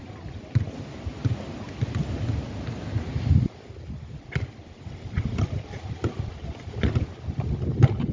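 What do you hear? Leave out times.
Players' voices calling out on an open court.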